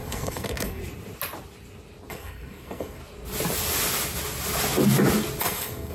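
Household handling noises: two sharp clicks early on, then a couple of seconds of rustling with a short knock about four and a half seconds in, as things are picked up and moved on a table.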